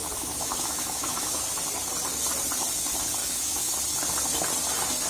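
Fish gravy bubbling faintly as it simmers in a clay pot, a scatter of small irregular pops over a steady high hiss.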